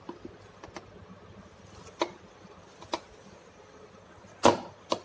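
Hands kneading soft maida dough in a bowl: scattered soft slaps and knocks as the dough is pressed and turned against the bowl, with a quick cluster of three near the end, the first of them the loudest.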